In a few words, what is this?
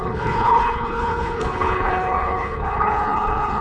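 clock bells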